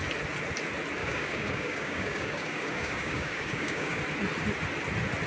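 Steady rain pouring down, an even hiss with scattered drops ticking.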